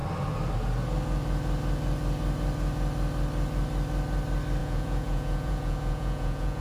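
Mahindra Blazo BS6 truck's turbo-diesel engine revving up in the first second, then held at high, steady revs under full throttle with a fast, even pulse. The turbo is underboosting: it makes only about 1.2–1.3 bar instead of the 1.4–1.5 bar it should, the low-boost fault behind code P0299 and the truck's weak pickup.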